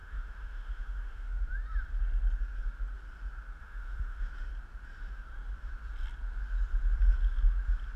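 Wind buffeting a head-mounted camera's microphone: an uneven low rumble that swells and fades, loudest near the end, over a steady high-pitched drone.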